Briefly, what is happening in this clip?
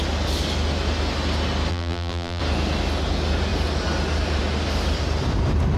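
City street traffic noise.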